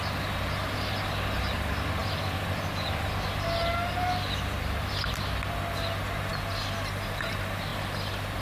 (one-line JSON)
{"title": "via Quarto, San Lorenzo, Via Quarto A San Lorenzo", "date": "2007-08-15 16:12:00", "description": "via quarto a S.Lorenzo (agosto 2007)", "latitude": "45.57", "longitude": "8.97", "altitude": "183", "timezone": "Europe/Rome"}